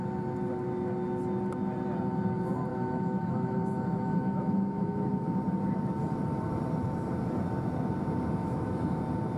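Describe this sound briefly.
Boeing 757-200 cabin noise while taxiing: the jet engines' steady whine at low thrust over a constant rumble.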